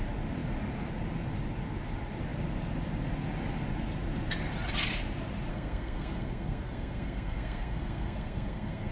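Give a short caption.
Car driving on the road: a steady low rumble of engine and tyre noise.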